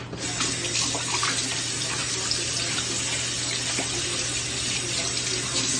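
Kitchen tap running for about six seconds: the water comes on about half a second in and is shut off near the end.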